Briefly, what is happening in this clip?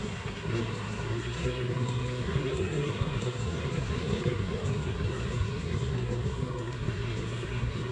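Tractor engine running at a distance.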